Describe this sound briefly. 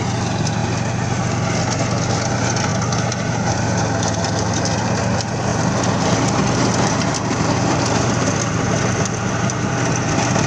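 Swaraj Code mini tractor's 12 hp, 380 cc engine running steadily while driving its W85 Roto Weeder rotary tiller.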